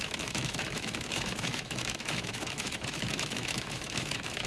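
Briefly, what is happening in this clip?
Hail pelting a car's windshield and roof, heard from inside the cabin: a dense, steady clatter of countless small impacts that keeps up without a break.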